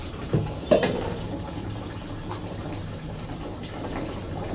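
Hands swishing and rubbing vegetables in a plastic tub of soapy water, with water sloshing and splashing throughout. There are two sharper splashes, about half a second and a second in.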